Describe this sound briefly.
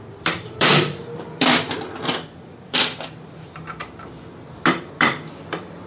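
Hammer striking the steel field-coil housing of a tractor's Mahle starter motor: sharp metallic knocks, single or in quick clusters, with pauses between.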